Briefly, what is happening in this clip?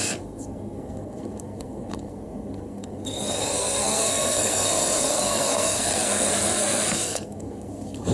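Small electric drill running in two bursts.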